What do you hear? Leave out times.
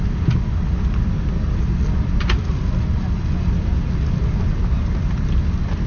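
Steady low hum of a Boeing 787-10 economy cabin on the ground, with the air conditioning running. Faint passenger voices and a few light clicks ride over it.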